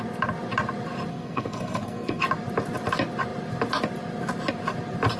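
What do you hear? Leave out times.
Knife cutting cooked lamb chops on a wooden cutting board while metal tongs click and lift the pieces into a glass bowl: irregular knocks and taps throughout, over a faint steady hum.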